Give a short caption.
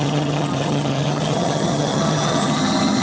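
Homebuilt quadcopter's 1000kv brushless motors and 10x4.5 propellers buzzing in flight, heard close up from the camera on board.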